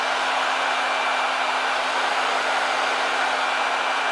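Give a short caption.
Handheld electric hot-air dryer switched on and blowing steadily, with a constant hum under the rush of air, drying the freshly glued decal transfer glue.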